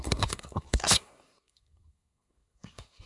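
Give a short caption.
Handling noise on a phone's microphone: rapid crackling, rubbing and knocks as the phone is moved about.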